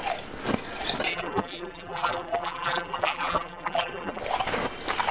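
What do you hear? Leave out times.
Chewing and crunching powdery, blender-crushed ice, with many irregular crisp crunches.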